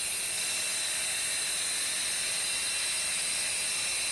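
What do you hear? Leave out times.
Boda twin-blade brushless wall chaser cutting a wet groove in a brick wall: a loud, steady high whine.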